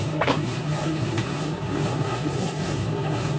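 Hands rounding and pressing soft yeast dough on a granite countertop, quiet handling sounds with one sharp tap against the counter about half a second in, over a steady low hum.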